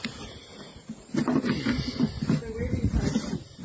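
Knocks and scrapes on a red plastic drum as its lid is held down and secured, with indistinct voices.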